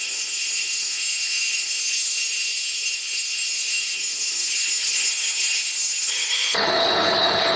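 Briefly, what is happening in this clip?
TIG welding arc on an aluminium Volkswagen 1.9 diesel cylinder head, welding up a crack that runs from the prechamber, with filler rod fed in by hand.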